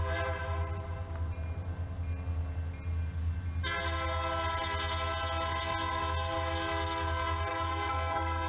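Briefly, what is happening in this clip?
An approaching Union Pacific SD70M diesel locomotive sounds its multi-chime air horn in three long blasts.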